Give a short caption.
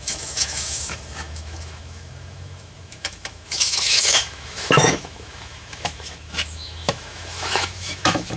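Irregular knocks, clicks and rubbing from handling a steel tape measure, a length of softwood timber and a spirit level on a workbench.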